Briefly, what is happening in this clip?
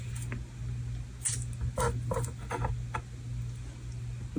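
Small clicks and light scraping of a metal palette knife working shrunken Shrinky Dink plastic pieces off parchment in a mini pancake maker.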